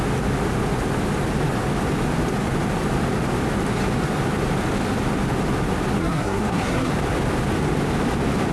during storm
the city, the country & me: march 8, 2013
Deutschland, European Union, March 2013